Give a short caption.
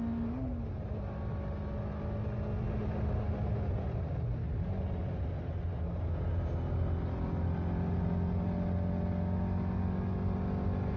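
Caterham R400's four-cylinder engine at full throttle, heard from the open cockpit, revving up through the gears.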